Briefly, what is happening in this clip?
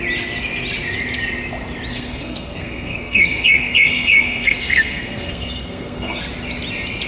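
Small birds chirping and twittering in repeated bursts of quick, high notes, with a faint steady hum beneath.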